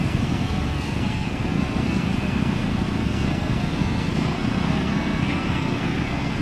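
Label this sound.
diesel locomotive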